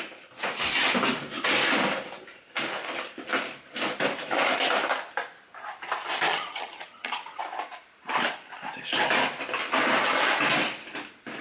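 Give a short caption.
Rummaging in a freezer drawer for frozen fruit: an uneven run of rustles, knocks and clatters as the drawer is worked and its contents are shifted about.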